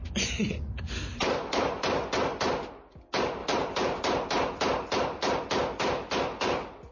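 Handgun fired in quick succession in an indoor shooting lane, about three shots a second, with a short break about three seconds in.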